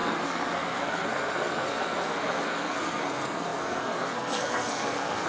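Gas torch burner running with a steady roar as it plays its flame onto a burning carbon composite sample.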